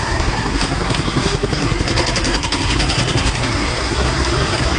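Busy road traffic dominated by motorbike and scooter engines running close by, over a steady low rumble. From about one to three seconds in, one two-wheeler's engine putters rapidly and evenly as it passes near.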